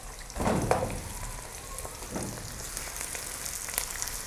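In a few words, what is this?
frying meat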